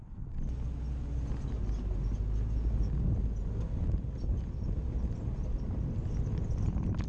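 Willys CJ-2A's four-cylinder Go Devil flathead engine running at low revs as the Jeep crawls over a rocky dirt mound, with a few knocks from the body near the end.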